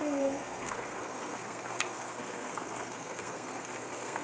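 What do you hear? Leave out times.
Steady low hiss of food cooking, from a deep fryer and a pot of water heating nearby.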